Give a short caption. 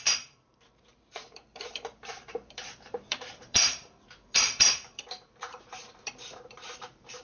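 Ball-peen hammer striking an aluminum block laid over a round metal part, in quick runs of sharp, ringing metallic blows with short pauses between them. The part is turned between blows to flatten its dented edge back round.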